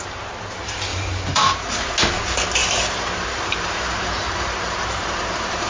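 Kitchen utensils at an enamelled cooking pot of gravy: one sharp knock about one and a half seconds in, the loudest sound, a smaller knock just after, and faint clinks of a metal spoon as gravy granules are spooned in, over a low steady hum.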